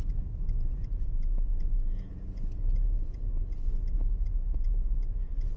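Car interior noise while driving on a snowy road in a windstorm: a steady low rumble of engine, tyres and wind. A light, regular ticking runs through it.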